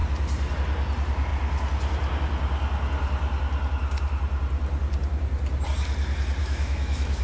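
A steady low rumble that pulses rapidly and evenly, about a dozen times a second.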